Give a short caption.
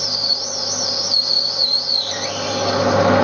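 Metal lathe running while machining brass stock, with a twist drill boring into the brass. It gives a steady motor hum under a wavering high whine, and the sound shifts abruptly several times where the machining steps are cut together.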